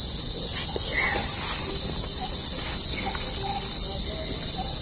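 Steady high-pitched chirring chorus of night insects.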